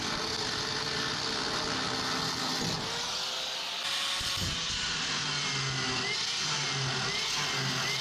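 Power tool cutting through the truck bed's sheet metal: a steady whine and hiss, its pitch dipping slightly about halfway through.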